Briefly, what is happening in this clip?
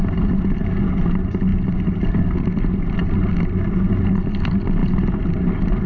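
Steady rumble of a mountain bike rolling along a gravel towpath, picked up by a GoPro riding on the bike, with wind on the microphone.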